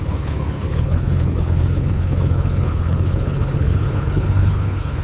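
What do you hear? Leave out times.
Vehicle engine running on the move, its pitch drifting slowly up and down, over a steady low rumble of road and wind noise.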